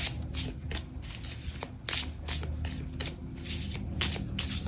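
A deck of tarot cards being shuffled by hand: a string of short swishes and flicks, a couple a second.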